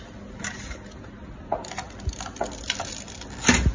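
Handling noise: scattered light clicks, knocks and rubbing as hands move the camera about on a desk, growing busier about halfway and loudest near the end.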